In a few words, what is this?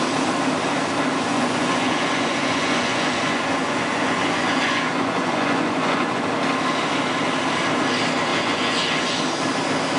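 belt sander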